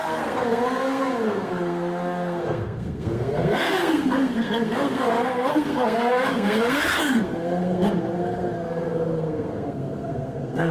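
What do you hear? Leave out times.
Sport motorcycle engine revving up and down continuously during stunt riding, its pitch rising and falling.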